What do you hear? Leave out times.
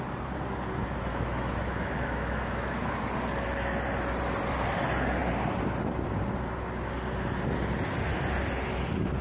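Steady city road traffic, with passing vehicles swelling louder a few times.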